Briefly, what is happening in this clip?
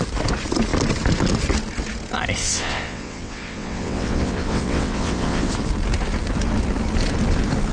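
Mountain bike clattering over a rock garden: rapid knocks and rattles from the tyres, suspension and chain.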